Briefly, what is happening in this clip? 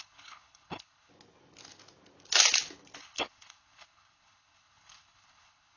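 Thin fried homemade potato chips crackling and rustling as fingers rummage through them and lift a handful.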